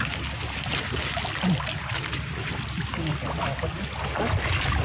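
Water splashing and trickling as a wet mesh fishing net is hauled out of shallow water, with irregular small splashes and drips.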